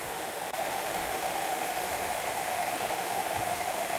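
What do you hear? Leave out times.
Horizontal band sawmill running, its band blade cutting lengthwise through a large mahogany log: a steady whine over a hiss. The loudness steps up or down a few times.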